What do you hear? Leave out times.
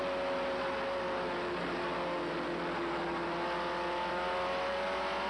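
Race truck engine heard from inside the cab at racing speed.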